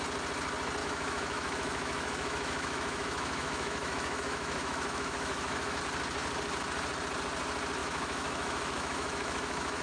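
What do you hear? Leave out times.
A boat's engine running steadily under way, with water rushing and churning along the hull.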